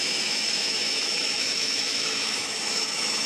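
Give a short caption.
A few light knocks.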